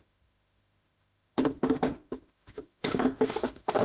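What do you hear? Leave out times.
Paper packaging tearing and drink-mix and tea-stick packets crinkling as they are handled and dropped into clear acrylic drawers.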